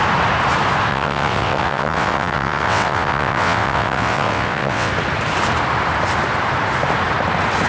Contención Island Day 4 inner southwest - Walking to the sounds of Contención Island Day 4 Friday January 8th
The Drive Moor Crescent Duke’s Moor Westfield Oaklands Oaklands Avenue Woodlands The Drive
Snow falling
The moor frozen
churned to sculpted mud at the gate
humans as cattle
Walking through snow
step across wet channels
that head down to the burn
stand inside an ivy tree
surrounded by dripping
North East England, England, United Kingdom, 8 January, 11:45